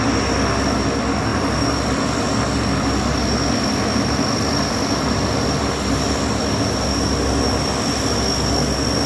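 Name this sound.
turboprop aircraft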